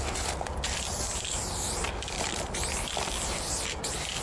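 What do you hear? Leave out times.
Aerosol spray-paint can spraying in long hissing bursts.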